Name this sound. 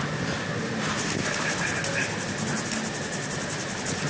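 fur scratching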